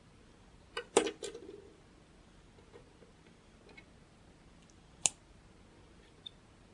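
Small plastic LEGO bricks clicking as they are handled and pressed together: a quick cluster of clicks with a short rattle about a second in, a few faint ticks, then a single sharp snap about five seconds in.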